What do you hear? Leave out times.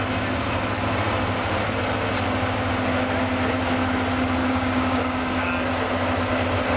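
Volvo truck's diesel engine running steadily under full load as it pulls a truck-pulling weight sled, a loud, even drone that keeps its pitch.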